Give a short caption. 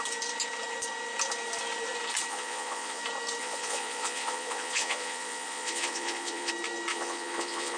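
Sped-up workshop sound of hands and tools on a Lotus Elise's 2ZZ-GE engine as the ignition coil packs are pulled: rapid scattered clicks and clatter over a steady high hum.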